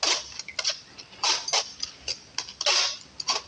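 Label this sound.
spoon on sieve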